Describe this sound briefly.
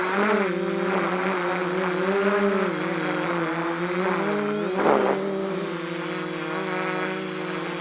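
Quadcopter drone's propellers and motors buzzing steadily in flight. The buzz's pitch wavers up and down as the drone manoeuvres.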